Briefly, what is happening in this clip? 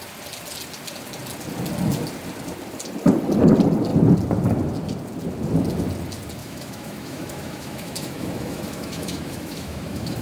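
Thunderstorm: steady heavy rain falling on pavement.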